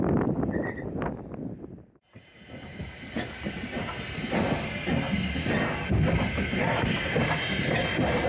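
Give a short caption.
Steam locomotive CN 89, a 2-6-0 Mogul, moving slowly during a run-around move.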